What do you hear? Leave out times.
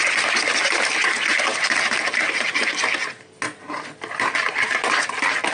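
Wire hand whisk beating runny cake batter in a ceramic bowl.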